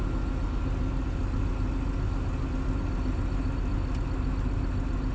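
Steady engine and machinery drone heard from inside a tractor cab, with a Claas forage harvester chopping corn close by.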